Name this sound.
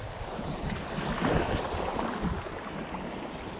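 surf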